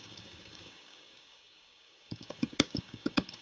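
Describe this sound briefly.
Typing on a computer keyboard.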